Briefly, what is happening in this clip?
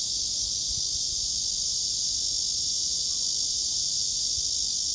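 Cicadas singing.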